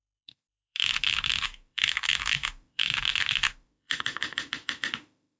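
Typing on a Sangeo65 mechanical keyboard with lubed Durock POM switches, GMK keycaps and an aluminium plate. After about a second of quiet come three dense bursts of fast keystrokes, about a second each, then a quick run of separate single keystrokes that stops a little past four and a half seconds in.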